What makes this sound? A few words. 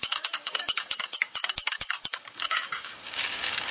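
spoon in glass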